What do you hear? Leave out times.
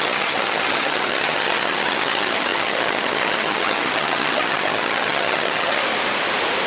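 Loud, steady rush of flowing creek water, an unbroken hiss with no let-up.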